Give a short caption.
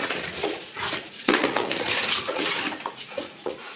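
Rottweiler panting and growling as it bites, shakes and pounces on a blue plastic container; the plastic crackles and knocks against the ground in an uneven stream.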